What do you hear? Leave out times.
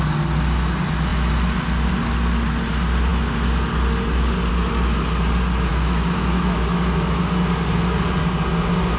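Vintage Bucyrus-Erie cable shovel running as it digs, its engine going steadily with a few sharp metal clanks from the bucket and rigging.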